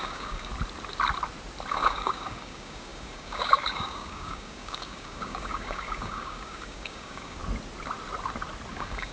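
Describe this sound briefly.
Small waves slapping and sloshing against a camera bobbing at the water's surface, in irregular splashes.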